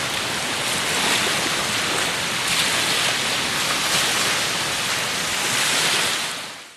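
Sea waves washing onto the shore, a steady rushing that swells a little and fades out about six and a half seconds in.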